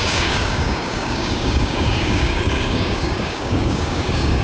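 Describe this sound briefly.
Boeing 737-300 jet airliner's CFM56 turbofan engines running loud and steady.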